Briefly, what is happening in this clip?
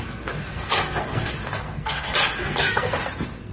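A shovel scraping and scooping gravelly dirt and tipping it into a trench to backfill over a sewer pipe.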